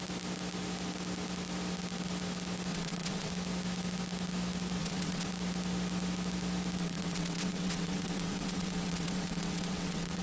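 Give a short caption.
Steady electrical hum with hiss and fine crackle, the noise of a soundless home-movie transfer; no sound from the filmed scene is heard.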